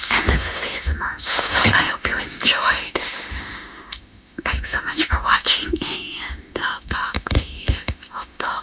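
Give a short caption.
Soft close-up whispering, broken by scattered sharp clicks and taps from fingers handling the camera close to the microphone.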